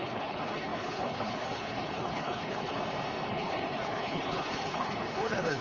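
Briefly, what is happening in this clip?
Handheld gas brazing torch flame hissing steadily.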